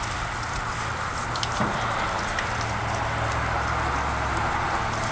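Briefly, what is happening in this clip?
Water-fed pole brush scrubbing window glass, purified water spraying from the brush head and splashing off the panes, with scattered small clicks over a steady low hum.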